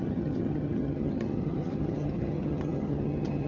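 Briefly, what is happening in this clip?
Airbus A320 jet engines at climb power heard from inside the passenger cabin: a steady roar with a low droning hum.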